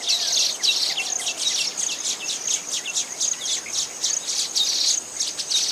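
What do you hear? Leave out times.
Weaver birds chirping and chattering rapidly, many short calls overlapping, with a faint steady high tone behind them.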